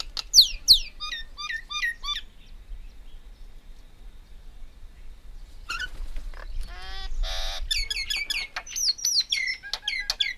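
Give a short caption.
Birds calling.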